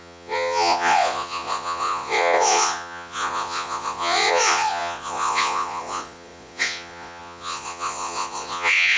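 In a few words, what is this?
baby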